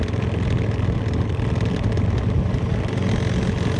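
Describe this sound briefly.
Snowmobile engine running steadily while riding, heard from on board.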